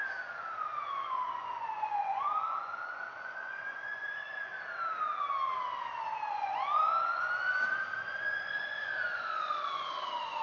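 Emergency vehicle siren in a slow wail, its pitch rising and falling about every four and a half seconds.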